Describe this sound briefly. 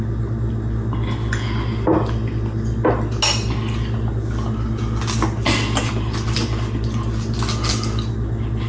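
A metal fork clinking and scraping against a plate of food.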